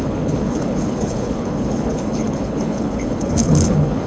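Steady engine and tyre noise inside a moving car's cabin, with a short noise near the end.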